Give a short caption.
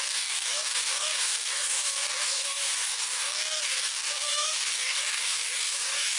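Corded electric string trimmer running while it cuts tall, thick weeds, its motor whine dipping and rising over and over as the line bogs in the growth and recovers.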